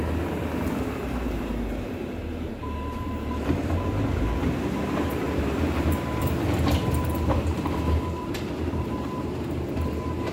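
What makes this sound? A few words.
track loader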